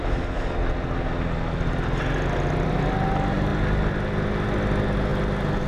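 Docker Milano 49cc four-stroke scooter engine running steadily while being ridden, over an even rushing noise.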